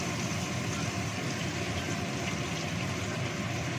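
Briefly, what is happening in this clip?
Ground red chili spice paste hitting hot oil in a wok.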